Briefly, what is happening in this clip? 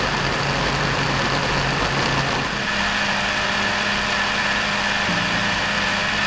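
Countertop blender motor running steadily, blending soaked cashews and liquid into a smooth, creamy mixture.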